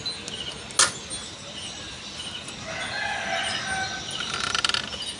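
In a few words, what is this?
CD player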